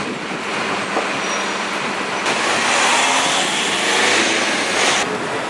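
Steady rushing city traffic noise, with abrupt changes in level and tone about two seconds in and again near the end.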